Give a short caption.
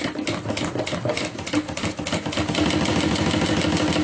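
Industrial sewing machine running at a steady pace with rapid, even needle strokes as it stitches a bag's side seam through layered fabric.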